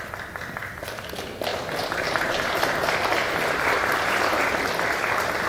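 Congregation applauding, light at first and swelling to fuller clapping about one and a half seconds in.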